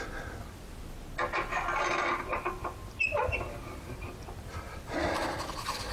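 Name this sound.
stove knob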